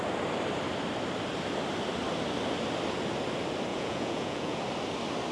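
Ocean surf washing up the beach at high tide: a steady, even rushing.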